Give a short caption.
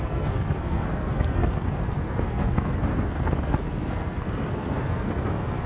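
Wind buffeting the microphone of a camera mounted outside a moving car, a steady low rumble with road noise from the drive beneath it.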